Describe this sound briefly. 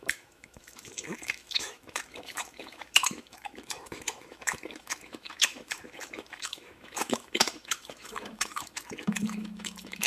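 Close-miked eating sounds of a person biting and chewing oxtail meat: many quick wet mouth clicks and smacks.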